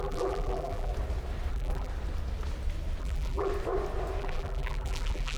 with distant sounds of barking dog and tennis hall users